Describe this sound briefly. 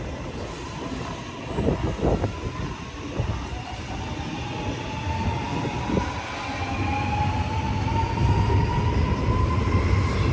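Sydney Metro Alstom Metropolis driverless train accelerating past on the far track, its traction motors giving a whine that rises steadily in pitch. The rumble of wheels on rail grows louder as the train draws alongside.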